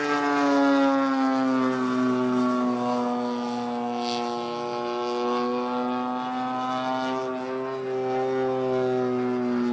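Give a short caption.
Single-cylinder two-stroke gasoline engine and propeller of a 55cc radio-controlled Extra 300 model plane in flight, its pitch sliding up and down with throttle and passes.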